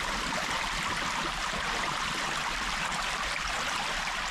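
Small woodland creek running, a steady rush of flowing water, with one soft knock just after the start.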